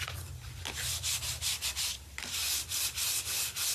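A hand rubbing hard across the back of a cardstock shadow-box panel in quick repeated strokes, several a second, starting about a second in. The card is being burnished to spread the liquid glue beneath the painted card glued inside.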